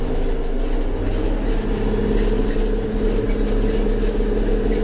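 Belarus MTZ-2022.3 tractor's diesel engine running steadily, heard from inside the cab as the tractor drives across the field.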